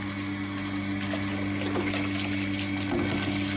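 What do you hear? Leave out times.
Water from a garden hose running and splashing into a plastic tub, over a steady low hum.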